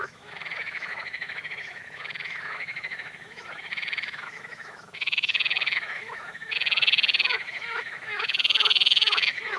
Birštonas, Lithuania, frogs
River Nemunas frogs. The bateries of my main recorder died, so, as always, back-up device is Sennheiser ambeo smart headset...